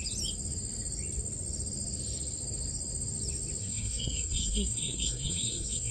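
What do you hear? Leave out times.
Baby birds in a nest chirping in quick, short calls, over a steady high drone of insects.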